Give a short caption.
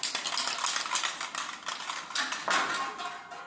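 Rapid, dense clinking and clattering of small hard objects.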